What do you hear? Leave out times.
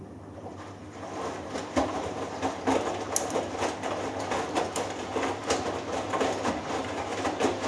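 Hoover Dynamic Next washing machine tumbling a 3 kg cotton load through the final rinse: water sloshing and wet laundry splashing, with many small clicks and knocks over a steady low hum.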